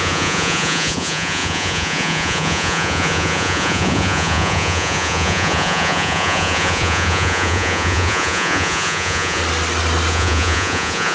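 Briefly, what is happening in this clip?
Pressure washer running steadily, its lance spraying water onto a grimy car engine: a constant pump hum under the hiss of the water jet.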